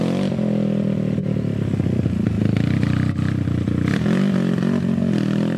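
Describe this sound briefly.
Dirt bike engines revving close by, pitch rising and falling with the throttle.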